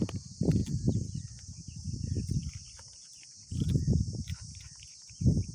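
Steady high chirring of insects in the grass, with gusts of wind rumbling on the microphone every second or two.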